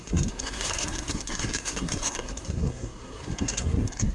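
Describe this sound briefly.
Wind buffeting the microphone of an action camera, with knobby tyres rumbling over a dirt trail and a hardtail mountain bike rattling and knocking over bumps while riding downhill.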